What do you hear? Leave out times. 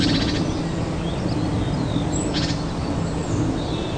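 Woodland birdsong: several small birds calling, with short rapid trills repeated a few times, over a steady low background hiss.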